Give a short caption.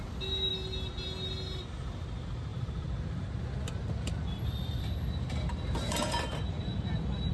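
Street traffic noise with a steady low rumble, and vehicle horns honking.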